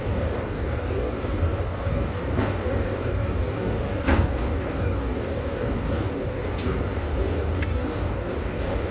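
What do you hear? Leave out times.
Eating sounds at a table: metal chopsticks and a spoon clicking against the noodle bowl a few times.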